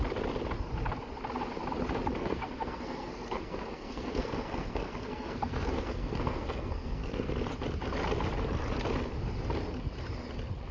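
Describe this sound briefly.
Mountain bike riding fast down dry dirt singletrack: a steady rush of wind on the chest-mounted action camera's microphone and tyre rumble, with scattered clicks and knocks from the bike over rough ground.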